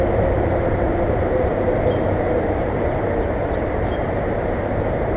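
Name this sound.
ambient rumble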